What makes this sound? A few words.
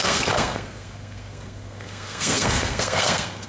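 karate movements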